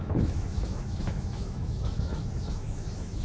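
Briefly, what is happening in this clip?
Felt blackboard eraser rubbing across a chalkboard: a soft, steady scrubbing hiss that rises and falls with the strokes.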